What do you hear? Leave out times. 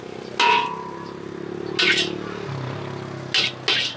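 Metal spatula striking a large steel wok while stir-frying noodles: five sharp clanks at irregular intervals, the first leaving a short ringing tone.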